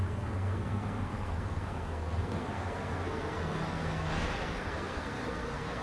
Berliner Vorstadt, Potsdam, Deutschland - Garage